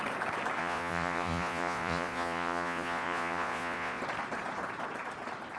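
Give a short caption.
Lecture-hall audience applauding, many hands clapping together.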